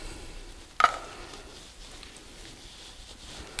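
A spoon working thick coconut yogurt out of a plastic measuring cup into a glass mixing bowl. It is mostly faint, with one light tap about a second in.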